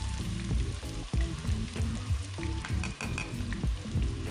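Chopped onions sizzling as they fry in hot canola oil with dried red chilies and bay leaf, stirred in the pot. A quick run of sharp clicks from the utensil against the pot comes about three seconds in.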